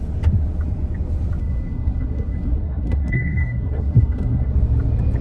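Steady low rumble of a car on the move, with faint ticks and short high chirps, and one brief high tone about three seconds in.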